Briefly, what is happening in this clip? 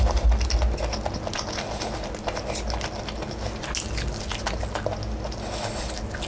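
A person biting and chewing a crispy fried chicken drumstick close to the microphone.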